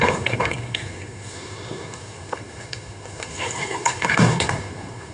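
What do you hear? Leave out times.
Irregular plastic clicks, snaps and scrapes as the snap-fit plastic case of a Tiger T1+ Lazer mini satellite receiver is pried open with a tool, its press-fit clips letting go one after another.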